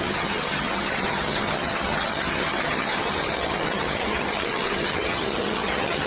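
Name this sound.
stream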